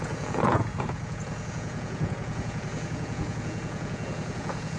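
Small sailboat's inboard engine idling steadily, with a loud knock about two-thirds of a second in.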